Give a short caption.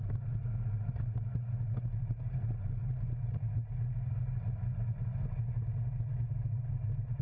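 Arctic Cat Wildcat Sport side-by-side's engine running at a steady, low pitch while the machine drives along a rough dirt trail, heard from inside its cab.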